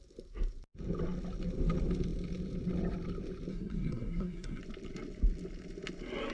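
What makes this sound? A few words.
underwater noise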